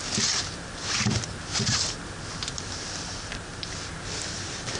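Plastic Transformers Tarn tank-mode figure being handled on a cloth-covered table: a few soft knocks with one sharper click about a second in, then a few light plastic ticks.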